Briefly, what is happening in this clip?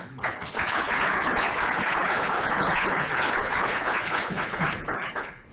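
Audience applauding: a few scattered claps.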